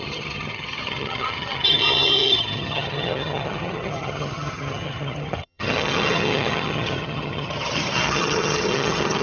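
Forklift engine running while it lifts a wooden vendor's cart onto a truck, amid street traffic. A short, loud vehicle horn honk sounds about one and a half seconds in.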